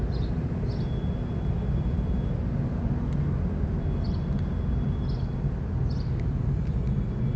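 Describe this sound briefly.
A motor or engine running steadily with a low hum.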